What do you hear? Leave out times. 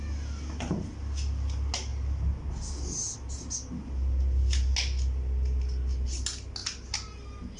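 Dry-erase marker writing on a whiteboard in short hissy strokes, with scattered sharp clicks as a handful of markers is handled and knocked together. A steady low hum runs underneath.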